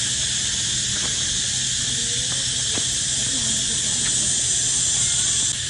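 Steady, dense chorus of insects droning high in the trees, easing slightly near the end, with faint distant voices under it.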